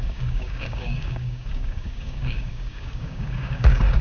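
Small boat under way in rough sea: a steady, wavering low engine drone with wind on the microphone, and a heavy thump near the end as the hull slams into a wave.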